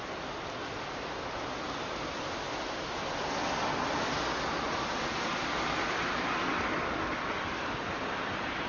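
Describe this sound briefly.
Steady rain falling on a city street.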